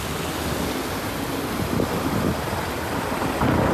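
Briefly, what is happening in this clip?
Vehicle and street noise on a snowy road.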